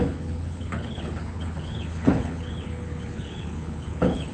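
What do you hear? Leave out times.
Komatsu PC200 excavator's diesel engine running steadily in the distance, with a series of sharp knocks and clanks from the machine at work among concrete pipes.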